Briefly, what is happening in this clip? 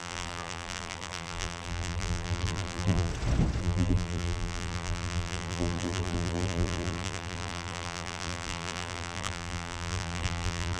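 Steady rain falling.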